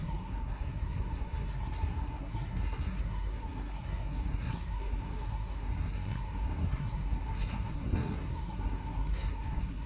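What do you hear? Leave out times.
Z 20500 double-deck electric multiple unit running along the line: a steady rumble of wheels on rail, with a few knocks over rail joints.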